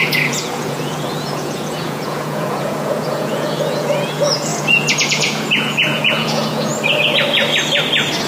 Popoli Provincia di Pescara, Italia - Uccelli